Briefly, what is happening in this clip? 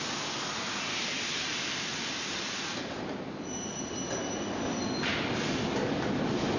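Automatic panel-loading line of an SCM Sergiani LAS 230 door press running: steady machine noise with long stretches of loud hiss.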